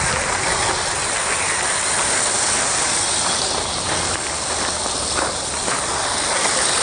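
Two battery-powered Lego toy trains running along a wooden track, a steady hiss of their motors and wheels that cuts off suddenly at the end.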